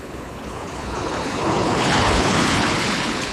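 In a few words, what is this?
sea waves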